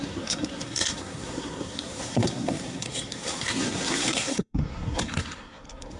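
Sharp clicks and knocks, about seven in all, with two pairs close together in the last two seconds, over a steady outdoor background noise.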